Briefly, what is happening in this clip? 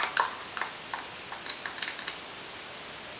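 A small plastic spoon scraping and clicking against a small plastic bowl and tapping onto a large metal spoon as a creamy filling is scooped out.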